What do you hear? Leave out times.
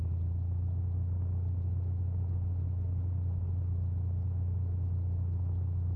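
Polini Thor 130 two-stroke paramotor engine and propeller running steadily in cruise flight, a constant low drone that holds without rising or falling.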